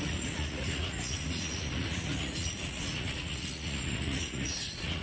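Empty BCNHL bogie freight wagons rolling past on the rails, a steady rumble of wheels and wagon bodies.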